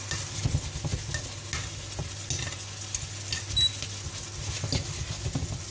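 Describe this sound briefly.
Apple pieces sizzling in butter caramel in a non-stick frying pan as the apple juice reduces, with a metal utensil tapping and scraping against the pan as they are stirred.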